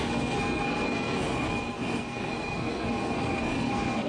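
Station platform ambience beside a Shinkansen bullet train standing at the platform: a steady noisy hum with a constant faint high whine over it.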